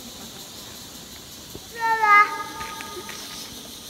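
A cat meowing once, a short slightly falling call about halfway through, over faint background hiss.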